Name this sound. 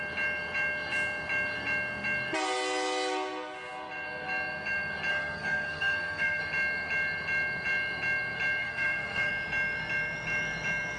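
train crossing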